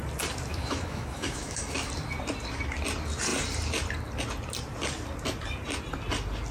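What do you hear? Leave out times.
A person biting and chewing crisp raw cucumber slices, a steady run of small, irregular crunches.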